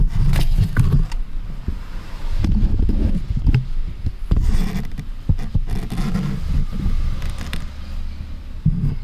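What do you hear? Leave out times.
Cardboard scraping and rustling as a kitten clambers about inside a cardboard box, with many short scrapes and clicks over low thumps and rumble from the phone brushing against the box and the kitten's fur.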